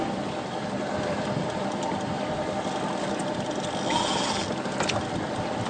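Steady mechanical whirring with wind noise on the microphone, and a brief hissy swell about four seconds in.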